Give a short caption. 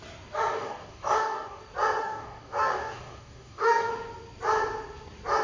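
Golden retriever barking.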